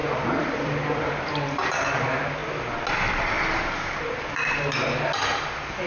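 A ladle clinking against a stainless steel soup pot as soup is ladled out into a bowl: several sharp metallic clinks with short ringing, three of them in quick succession near the end.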